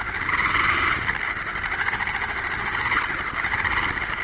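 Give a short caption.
Losi 1/24-scale RC car's brushless motor and drivetrain running, heard close up from a camera mounted on the car. The sound swells and fades as the throttle changes.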